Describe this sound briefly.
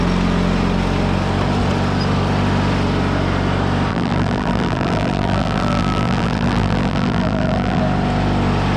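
John Deere 420 garden tractor's twin-cylinder Onan engine running steadily under way, a constant even drone while the tractor works its blade along a gravel drive.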